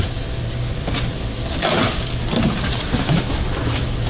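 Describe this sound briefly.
A large cardboard shipping box being opened.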